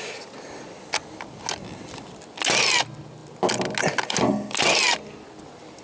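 Cordless drill run in three short bursts about a second apart, driving screws into the verandah beam; each burst winds down in pitch as the trigger is let go. A couple of light clicks come before the first burst.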